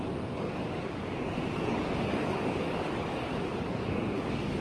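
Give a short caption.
Steady wash of open-air water and wind noise, like small waves lapping.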